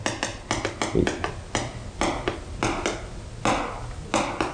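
Chalk writing on a chalkboard: a run of short, irregular taps and brief scratches as the chalk strikes and drags across the board.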